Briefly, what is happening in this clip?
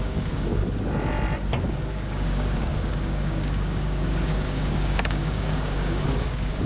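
New Holland excavator's diesel engine running steadily, heard from inside the cab, with scattered knocks and cracks as the bucket tears sticks and mud out of a beaver dam.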